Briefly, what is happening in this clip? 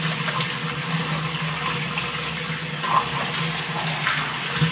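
Water gushing from a hose onto a rubber clog and tiled floor, rinsing the slipper clean.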